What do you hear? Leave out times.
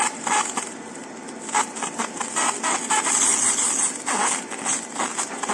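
JPT 100 W fiber laser marking machine engraving the coating of a blue cup: a steady hum with a thin steady whine, under an irregular crackling hiss as the laser spot burns the mark.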